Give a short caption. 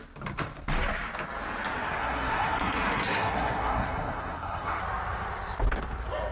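Front door handle and latch clicking.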